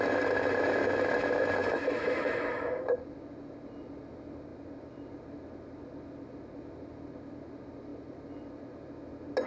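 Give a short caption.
Lathe spindle turning with the Jacobs rubber-flex collet chuck's locking collar rattling.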